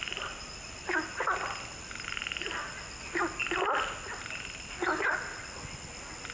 三角崙, 魚池鄉五城村, Taiwan - Frogs chirping
Ecological pool, In the pool, Frogs chirping, Bird sounds, Firefly habitat area
Zoom H2n MS+XY
Puli Township, 華龍巷164號, 19 April